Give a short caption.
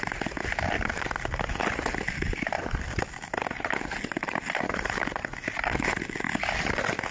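Thin harbour ice crackling and breaking up: a dense, continuous run of sharp clicks and crunches.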